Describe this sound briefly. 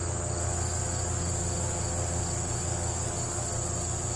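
Field crickets and other insects calling steadily: one unbroken high-pitched trill.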